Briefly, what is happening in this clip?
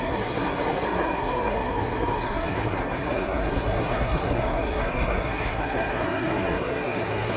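Boeing 767 freighter's twin jet engines at takeoff thrust during the takeoff roll and rotation.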